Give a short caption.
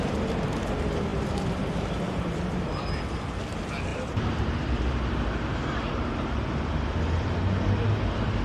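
Motor vehicles driving past on a city street.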